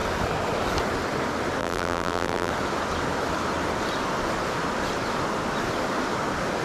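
Small stream running high, a steady rush of water over rocks and riffles.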